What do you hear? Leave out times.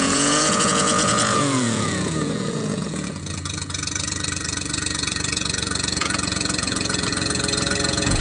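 Mercury 40 outboard motor running steadily.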